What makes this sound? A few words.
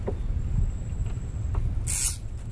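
fishing line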